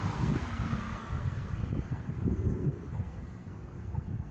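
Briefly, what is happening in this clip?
Wind buffeting the microphone in irregular low rumbling gusts.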